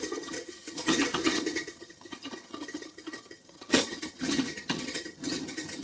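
Popped popcorn tumbling and rattling out of a metal Whirly-Pop stovetop popper into an aluminium foil pan as a spoon scrapes it out, with small metallic clinks and one sharp knock about four seconds in.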